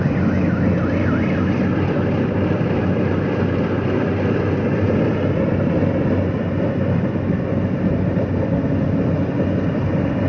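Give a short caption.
Compact rice combine harvester's diesel engine and threshing machinery running steadily while it cuts rice.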